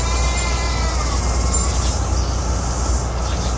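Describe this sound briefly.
Insects chirring steadily, over a low steady rumble.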